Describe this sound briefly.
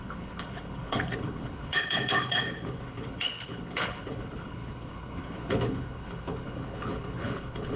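A spoon clinking against a glass jug: a few light clinks.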